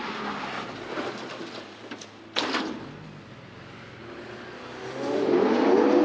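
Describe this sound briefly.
Autocross racing cars and crosskart buggies at full throttle, their engines revving high and falling back in pitch through gear changes and corners.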